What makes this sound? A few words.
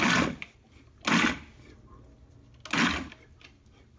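food processor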